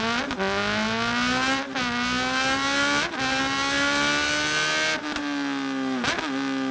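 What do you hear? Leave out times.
Honda CB1000R's inline-four engine through an SC-Project SC1-R exhaust, blipped in a quick series of sharp revs that rise and fall.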